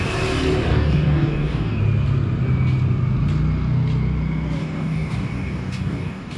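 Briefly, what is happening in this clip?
A motor vehicle driving past on the street.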